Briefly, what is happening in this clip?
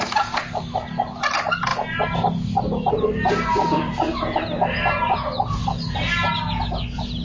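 Aseel chicks peeping over and over, many short chirps each falling in pitch, with a mother hen clucking low among them.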